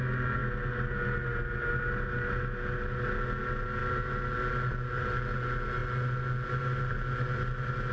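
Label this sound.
snowmobile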